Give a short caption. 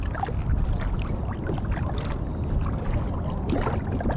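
Water sloshing and lapping against a small inflatable boat, over a steady low rumble, with scattered light knocks and clicks.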